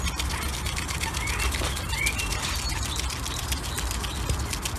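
Canada goose nibbling seeds from a person's hand, its bill making rapid little clicks and taps. A small bird chirps a few times in the background about two seconds in.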